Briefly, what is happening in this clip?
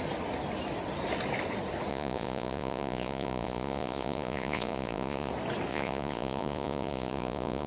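Steady rushing of a fast, high river current, an even low noise, with a few faint ticks and chirps above it.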